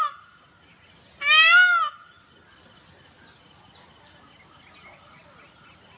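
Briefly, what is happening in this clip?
Male Indian peafowl (peacock) calling.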